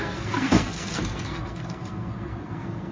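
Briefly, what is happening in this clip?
Clear plastic bags of RC kit parts crinkling and being set down on a wooden workbench, with a few louder bumps of bagged parts, over a steady low hum in the room.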